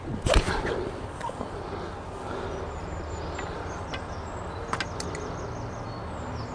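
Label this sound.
golf shot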